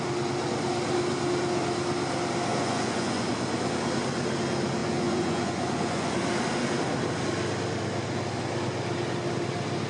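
GE P32AC-DM dual-mode diesel locomotive passing close by under power, its diesel engine running with a steady hum and whine. About six and a half seconds in, the engine tones fade and the rolling rumble of the passenger coaches following behind takes over.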